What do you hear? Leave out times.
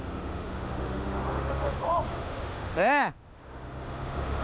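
Motorcycle engine, the Yamaha Fazer 250 single, running on the road with heavy wind noise on a helmet-mounted camera.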